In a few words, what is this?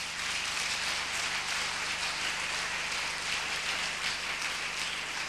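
applause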